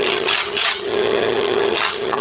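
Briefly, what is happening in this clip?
A power tool running with a steady whine, stopping briefly several times.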